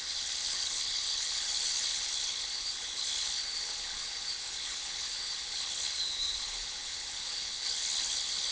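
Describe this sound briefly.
High-speed dental handpiece with water spray cutting a tooth down for a crown: a steady high hiss under a thin whine whose pitch wavers and dips as the bur bears on the tooth.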